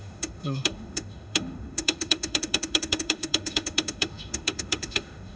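Motorcycle horn relay clicking: a few single clicks, then a quick even run of about seven or eight clicks a second. The horn itself makes no sound, because the relay switches but current does not reach the horn. The owner suspects a damaged, broken or corroded wire between relay and horn.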